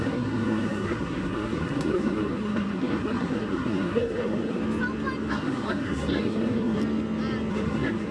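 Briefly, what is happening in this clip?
Jet airliner's turbofan engines and rushing air heard from inside the cabin during the climb just after takeoff: a loud, steady roar with a steady hum under it.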